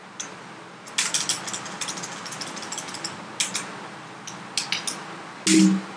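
Computer keyboard keys clicking in two short runs of typing, with one louder knock about five and a half seconds in.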